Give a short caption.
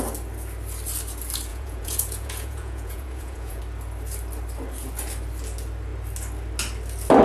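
Handling of artificial pine picks on a wooden table: scattered clicks, clinks and rustles as stems are cut and pushed into a candle ring, over a steady low hum.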